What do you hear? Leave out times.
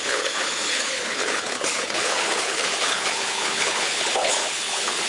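Busy kitchen noise: a steady loud hiss with scattered clatter and knocks of pans and utensils as several cooks work at once.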